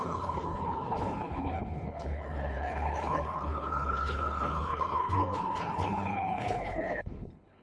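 Emergency vehicle siren wailing in slow rise-and-fall sweeps over a steady rumble of city traffic. It cuts off suddenly near the end.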